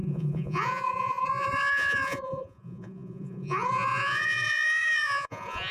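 Orange tabby cat growling low and giving two long, drawn-out yowls, the first about half a second in and the second about three and a half seconds in, with growling between them. It is a hostile warning cry at another cat that it is facing.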